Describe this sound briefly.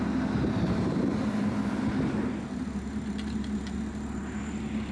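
Jet airliner engines running, heard over the steady noise of a vehicle driving across an airport apron.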